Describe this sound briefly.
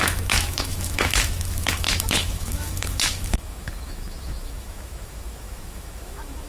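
Campfire of branches and logs burning hard, crackling and popping with many sharp, irregular snaps over a low steady rumble.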